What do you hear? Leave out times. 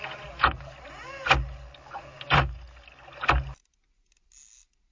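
Kayak paddle strokes.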